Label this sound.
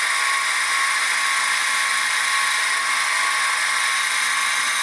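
milling machine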